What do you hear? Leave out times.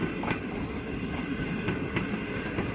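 Pakistan Railways express passenger train rolling past at speed: a steady rumble of coach wheels on the rails, with the clickety-clack of wheels crossing rail joints.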